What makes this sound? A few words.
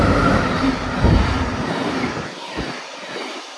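freight train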